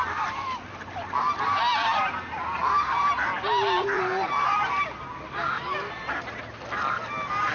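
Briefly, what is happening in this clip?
A flock of domestic geese honking, many short calls in quick succession and overlapping.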